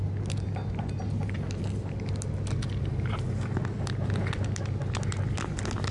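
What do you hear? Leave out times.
Stray cats chewing and smacking as they eat grilled fish and chicken from metal dishes.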